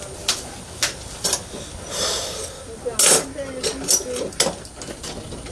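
Irregular sharp metallic clicks and clinks as a tailor handles his hand-operated sewing machine and tools, the loudest a little over three seconds in, with a short rustle of cloth about two seconds in.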